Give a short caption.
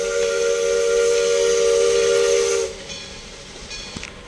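Steam locomotive whistles and steam.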